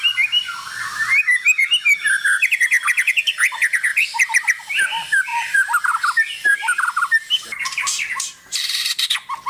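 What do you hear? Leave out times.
White-rumped shama singing nonstop in full voice: a rapid, varied stream of loud whistled notes, quick glides and trills, broken by a few rougher, rasping stretches and short pauses.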